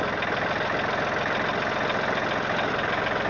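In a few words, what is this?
tractor engine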